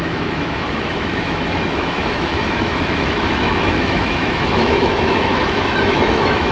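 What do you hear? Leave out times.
Express passenger train passing at speed: a loud, steady rumble of the coaches with wheels clattering over the rails.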